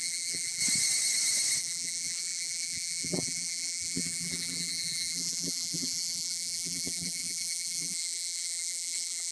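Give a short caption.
Steady chorus of insects chirring in several high bands.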